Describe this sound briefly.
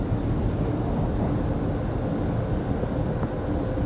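Lower-deck cabin of a Volvo B7TL double-decker bus on the move.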